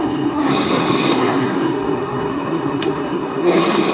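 CCI Citron surface grinder running under hydraulic power: a steady hum, with a hissing surge about a second long that recurs every three seconds or so as the hydraulic table cycles, and two sharp clicks about three seconds apart.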